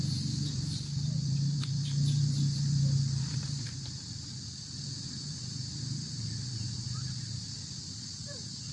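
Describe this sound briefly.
Steady, high-pitched insect chorus over a low steady hum.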